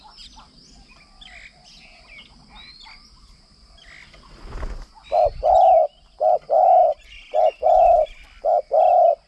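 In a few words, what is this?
bird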